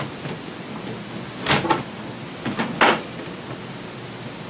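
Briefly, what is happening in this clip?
Small hard clicks and knocks from handling a laptop screen panel and its metal mounting bracket during reassembly.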